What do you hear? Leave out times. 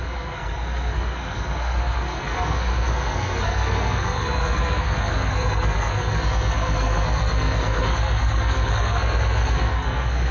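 KiHa 141-700 series diesel railcar creeping into a station. Its engine's low rumble grows steadily louder as the cars draw up alongside.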